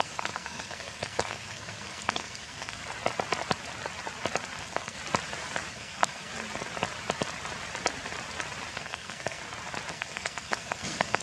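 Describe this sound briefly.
Steady rain falling on leaves: an even hiss with many separate drops ticking close by all through.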